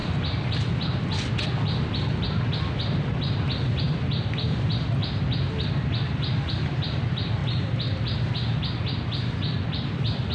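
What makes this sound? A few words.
bird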